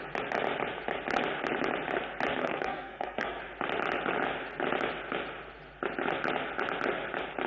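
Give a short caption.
Firecrackers going off in a long, rapid run of sharp bangs.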